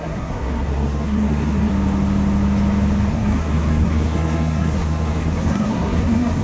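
Inside a 2011 New Flyer DE60LFR diesel-electric hybrid articulated bus with an Allison EP50 hybrid drive, under way: a whine rises in pitch at the start, then from about a second and a half in the drivetrain settles into a louder, steady low drone. Near the end the drone steps slightly up in pitch.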